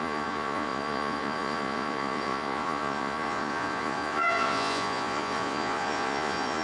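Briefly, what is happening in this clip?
Diesel-electric locomotive running slowly with a steady engine drone and a high steady whine.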